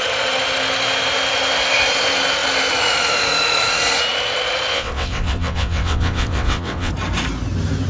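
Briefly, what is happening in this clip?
Sliding compound miter saw running with a high steady motor whine as its blade cuts a notch in a Sapele mahogany threshold.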